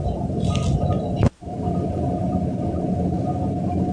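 Steady low background noise of the room, broken about one and a half seconds in by a single sharp click and a moment of dead silence where the recording is cut; after the cut the noise resumes with a faint high whine.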